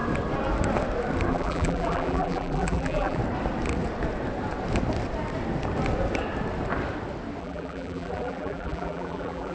Кировоградская ул., влад, Москва, Россия - Buying greens at the market
Buying greens at the market. There are few people there because of the New Year's holidays.
8 January 2022, 16:00